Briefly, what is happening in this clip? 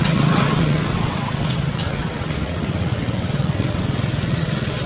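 A small engine running steadily, a low even drone.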